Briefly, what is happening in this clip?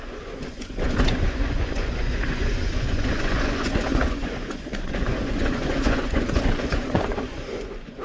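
Mountain bike descending a dirt trail: tyres on loose dirt and rock and the bike rattling over the bumps, with a steady low rumble that swells and eases with speed.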